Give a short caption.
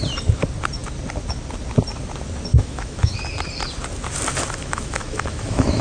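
Rabbits chewing dry hay from a plastic tray.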